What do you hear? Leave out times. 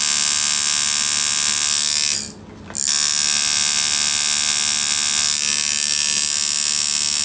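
The tattooist's own original tattoo machine buzzing steadily as it runs.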